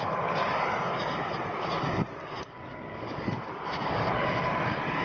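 Jet airliner flying low nearby: a steady engine noise with a thin whine, dipping briefly about two seconds in.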